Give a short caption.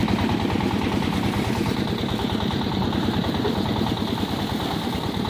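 Single-cylinder diesel engine running a Maqtron soya bean thresher at steady speed, with a fast, even knocking beat and the threshing drum whirring as dry bean plants are fed in. The sound is loud and constant throughout.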